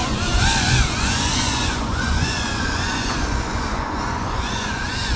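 FPV quadcopter's brushless motors whining, the pitch wavering up and down as the throttle changes.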